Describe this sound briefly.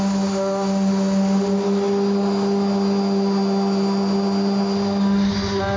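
Electric random orbital sander running at steady full speed with a loud, even hum while sanding a wooden cutting board with 100-grit paper.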